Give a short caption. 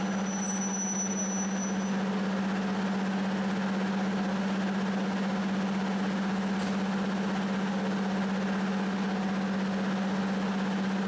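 Air compressor of an EA650 electric locomotive running at standstill, a steady loud hum over dense mechanical noise.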